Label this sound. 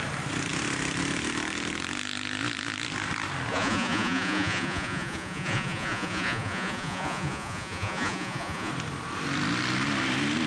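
motorcycle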